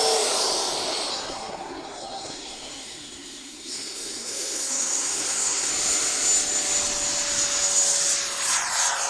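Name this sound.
EDF jet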